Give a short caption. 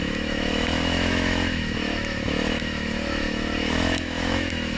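ATV engine running under load on a rough trail, its revs rising and falling over and over as the throttle is worked.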